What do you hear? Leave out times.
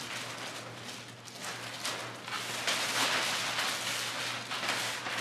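Clear plastic liner being peeled off architectural window film with a crinkling, crackling rustle, while a trigger spray bottle mists the film's wet adhesive side in short hissing sprays.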